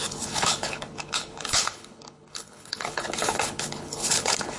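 Plastic blister pack of a Hot Wheels carded car being handled and pried away from its cardboard backing card: irregular crinkles and sharp clicks, with a short lull about two seconds in.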